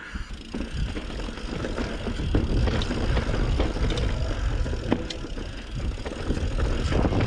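A mountain bike being ridden along a rocky dirt trail: a steady rumble of wind buffeting the microphone, with tyre noise and scattered knocks and rattles as the bike goes over rocks and roots.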